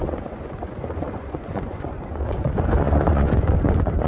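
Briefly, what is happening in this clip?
Strong wind buffeting the microphone.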